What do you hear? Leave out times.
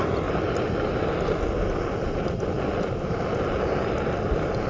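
Hand-held gas torch burning steadily, its flame played onto lumps of charcoal to light them.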